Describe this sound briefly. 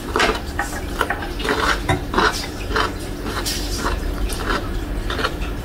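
Metal spoon and chopsticks clinking and scraping against a ceramic soup dish while someone eats, with quiet chewing.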